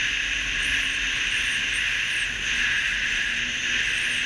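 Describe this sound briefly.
Snowmobile riding at a steady speed: a continuous loud rushing noise with a low engine tone underneath that drifts slightly up and down in pitch.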